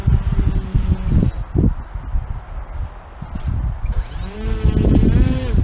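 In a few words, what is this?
RC plane motor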